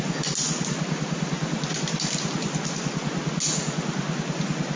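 Climbing gear clinking on a harness: a few short, sharp clicks, one about half a second in, a small cluster around two seconds in and one more near three and a half seconds, over a steady low hum.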